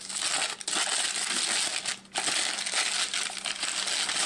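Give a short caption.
Brown paper wrapping being crumpled and pulled off a small box by hand.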